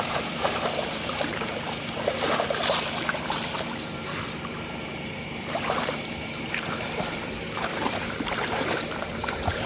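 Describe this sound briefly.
Shallow muddy water splashing and sloshing irregularly as a boy crawls and wades through it, grabbing at a carp by hand.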